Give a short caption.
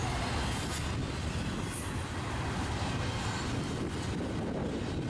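Double-stack intermodal container train rolling past: a steady rumble and rattle of steel wheels on the rails and the well cars, with scattered clicks.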